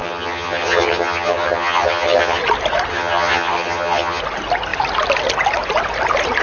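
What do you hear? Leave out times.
Water trickling steadily, with many small splashes, like a small stream.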